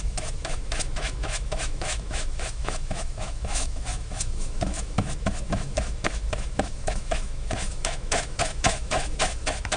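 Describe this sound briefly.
Small paintbrush dabbing and stroking wet paint on paper, very close to the microphone.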